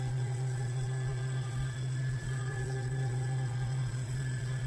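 A 12 mm three-flute end mill spinning at 8,000 rpm on a milling machine, cutting 6061 aluminium in a deep side pass (19.5 mm depth of cut, 2 mm stepover): a loud, steady cutting tone that holds even throughout.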